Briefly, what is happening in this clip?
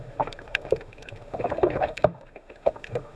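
Underwater sound through a camera's waterproof housing.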